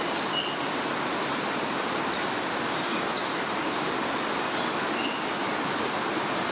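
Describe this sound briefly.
Steady rushing of falling or running water, even and unbroken, with a few faint bird chirps over it.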